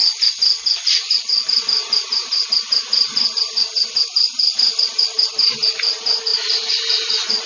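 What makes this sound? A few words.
cricket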